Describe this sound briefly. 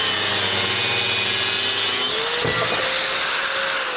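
Angle grinder with a cutting disc cutting through a metal plate, with a loud hiss of the cut over the motor's steady whine.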